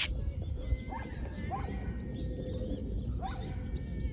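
Outdoor ambience with scattered bird chirps and calls, opened by a brief, loud burst of noise lasting about a quarter second.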